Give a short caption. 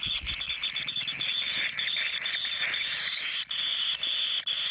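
Kingfisher nestlings begging for food.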